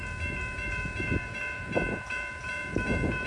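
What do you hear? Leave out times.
Railroad grade-crossing warning bell ringing steadily over a low rumble that grows louder as a train approaches.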